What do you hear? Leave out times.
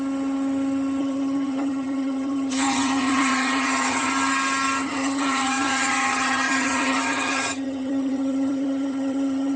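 Jointer (surface planer) switched on, its motor and cutterhead running with a steady hum.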